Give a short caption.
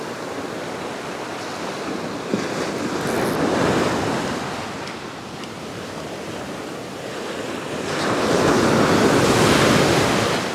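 Ocean surf breaking and washing up the beach around the feet of someone standing in the shore break. Two waves swell and fade.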